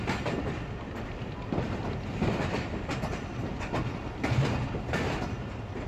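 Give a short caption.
Wheels of a Pakistan Railways Karachi Express passenger train clacking over rail joints as it rolls along, over a steady running rumble, heard from an open coach door.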